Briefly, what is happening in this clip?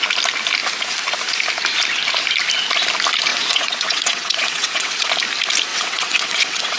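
Several puppies lapping and eating from a shallow tray: a dense, irregular run of small wet clicks and slurps.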